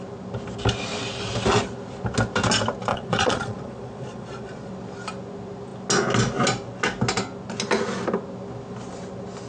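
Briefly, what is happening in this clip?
Clicks, knocks and scraping of plastic and metal parts as a Super Technicolor 580 projector is handled and its housing taken off.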